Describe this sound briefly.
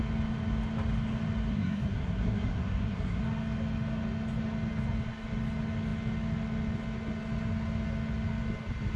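Flatbed tow truck's engine idling steadily.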